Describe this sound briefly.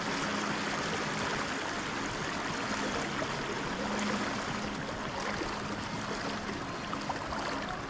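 Shallow, fast river water rushing over stones, a steady dense hiss of flowing water.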